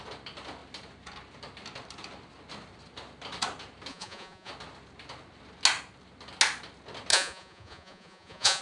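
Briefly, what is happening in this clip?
Plastic housing of a Xiaomi ultrasonic humidifier being handled: light rattling and clicking of the cover and tank.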